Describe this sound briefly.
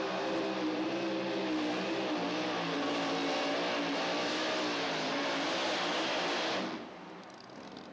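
Modified two-wheel-drive pulling truck's engine at full throttle, hauling a weight-transfer sled down a dirt track. The engine note holds high with slow rises and dips.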